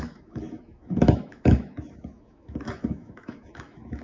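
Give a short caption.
GAN Megaminx's plastic pieces clicking and clacking as its faces are turned rapidly with one hand, in quick irregular runs of turns with a few sharper knocks.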